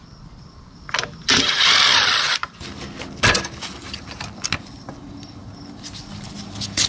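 A DeWalt cordless impact driver whirs for about a second as it backs out a screw from the mower's air filter housing. A sharp click follows.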